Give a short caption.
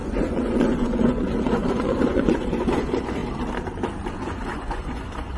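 Street traffic.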